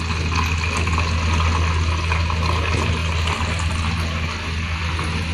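Water trickling steadily from a small tube fountain into a glass of water, over the steady low hum of the small motor pump that keeps the water circulating.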